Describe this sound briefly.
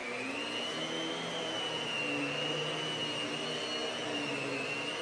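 Upright vacuum cleaner switched on.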